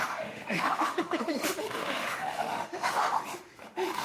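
English bulldog growling and barking as he bites and tugs at a person's shoe in rough play. The growling is loudest from about a second in and eases near the end.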